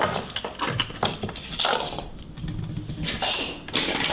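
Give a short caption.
Small diecast toy cars clicking and clattering against each other, the hard floor and a plastic carrier case as they are handled and loaded, in irregular bursts.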